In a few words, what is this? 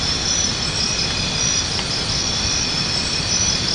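insect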